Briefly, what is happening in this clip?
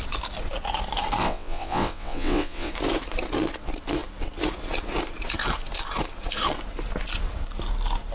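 Freezer frost crunching as it is bitten and chewed, with fingers picking and crumbling pieces from the frost heap: a dense, irregular run of crisp crunches.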